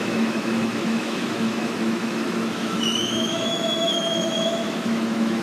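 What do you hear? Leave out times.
New York City Subway R160 train pulling into an underground station: a loud, continuous rumble of the cars running over the rails.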